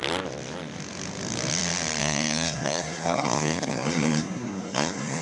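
Racing ATV engines running on a dirt supercross track, their pitch rising and falling as the riders work the throttle.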